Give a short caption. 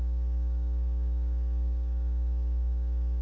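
Steady electrical mains hum with a faint hiss on an otherwise silent track, unchanging throughout.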